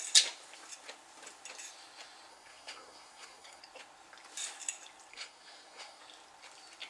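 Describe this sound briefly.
A fork clinking and scraping on a plate of noodles.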